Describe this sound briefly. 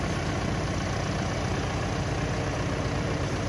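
John Deere 6125 tractor's diesel engine idling steadily, with no revving.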